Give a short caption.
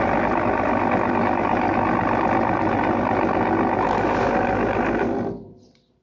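Moulinex Multi Moulinette electric food chopper running steadily, its blades churning boiled potatoes with olive oil into mash.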